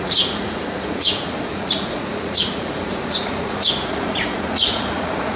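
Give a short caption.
Eurasian tree sparrow chirping.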